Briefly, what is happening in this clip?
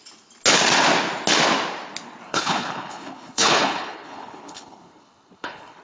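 Shotgun shots, each a sharp report with a long echoing tail.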